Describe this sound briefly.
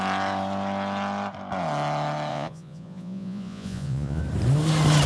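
Rally car engines at full throttle on a gravel stage. The pitch climbs through each gear and drops at every shift, again and again as the cars approach.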